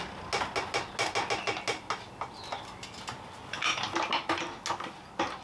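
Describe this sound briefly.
Metallic clicks and clanks of a hydraulic trolley jack being worked and repositioned on concrete, its steel handle knocking.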